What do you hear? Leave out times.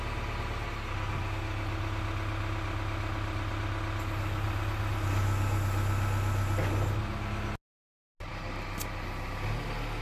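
JCB 3DX backhoe loader's four-cylinder diesel engine running, heard from the cab.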